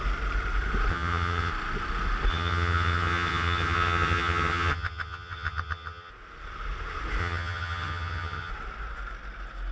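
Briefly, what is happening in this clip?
Go-kart engine running at speed on the track, its note rising and falling with throttle through the corners, with wind buffeting the onboard microphone.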